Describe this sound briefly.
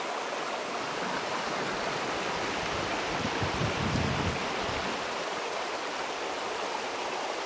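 Fast, shallow mountain stream rushing over rocks: a steady, unbroken rush of water.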